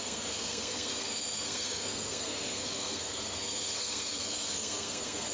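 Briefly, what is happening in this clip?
Blast-cabinet sandblasting gun running: a steady hiss of compressed air and grit ripping paint and rust off a steel belt cover.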